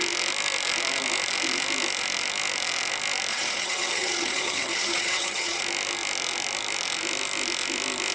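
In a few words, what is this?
computer fan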